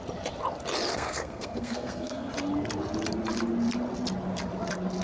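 Eating by hand: fingers squishing and mixing rice into oily mutton curry on a paper plate, with chewing and mouth noises. Many small wet clicks and smacks come in quick succession.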